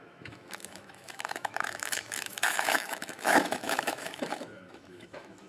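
Foil trading-card pack wrapper torn open and crinkled in the hands: a dense crackling with many sharp clicks starting about half a second in, loudest in the middle and dying away near the end.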